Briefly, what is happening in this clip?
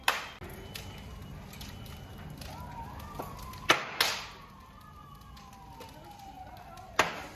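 Fully involved apartment fire burning, with about a dozen sharp, loud pops and cracks at irregular intervals over a steady rushing background.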